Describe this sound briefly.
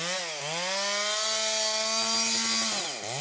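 Chainsaw cutting into the base of a large tree, running at high revs, its engine pitch sagging under load as the chain bites and climbing back again and again.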